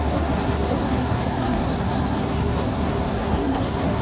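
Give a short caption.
Belt-driven thresher threshing canola, running at a steady pace: an even engine hum with the whirr of the threshing drum and belt drive.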